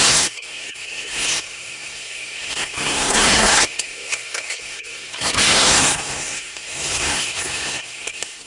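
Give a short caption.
Bowl gouge cutting a spinning sugar pine bowl blank on a wood lathe: irregular scraping, shearing cuts that come and go over a faint steady machine whine.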